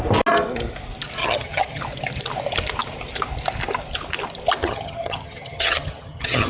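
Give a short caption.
Thick matar (dried-pea) chaat curry being mixed by hand in a large aluminium pot: wet squelching and sloshing with scattered light clicks.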